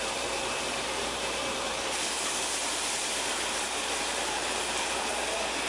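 Compressed air blasting water up out of a borewell casing pipe while the bore is flushed clean: a loud, steady rush of gushing water and spray, mixed with the running of the high-power air compressor. The hiss gets a little brighter about two seconds in.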